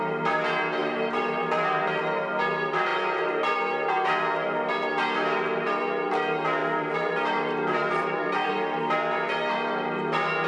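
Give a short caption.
Swinging church bells from a five-bell set tuned diatonically in E-flat, ringing together in a continuous peal, with many overlapping strokes and no pause.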